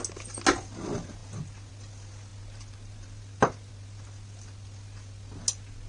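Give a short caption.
Light clicks and knocks of a wooden spoon and a plate being handled on a kitchen counter.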